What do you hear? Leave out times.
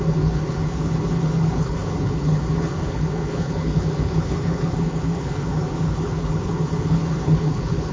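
Steady low hum of a bench fume extractor's fan running, with no change in pitch or level.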